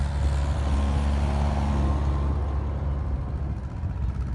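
Old farm tractor's engine running steadily as the tractor passes close by, then dropping in level after about three seconds as it moves away.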